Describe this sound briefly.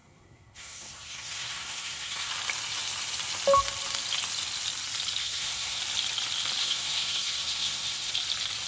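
A red sea bream fillet going skin-side down into hot oil in a frying pan: after a couple of light clicks.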